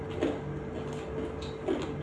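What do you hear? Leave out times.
Close-up eating sounds: scattered wet smacks and chews of rice and curry eaten by hand.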